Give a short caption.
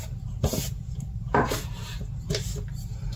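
Scattered light knocks and clinks of painting tools and cups being handled and set down on a work table, over a steady low hum.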